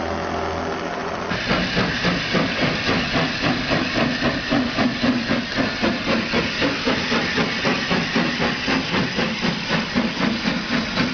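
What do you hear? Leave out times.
Model railway trains running on a layout, with a steady hiss.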